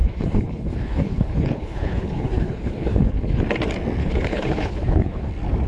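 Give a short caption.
Wind rushing over the microphone of a mountain biker's point-of-view camera, with tyres rolling on a dirt trail and frequent short rattles and knocks from the bike over bumps.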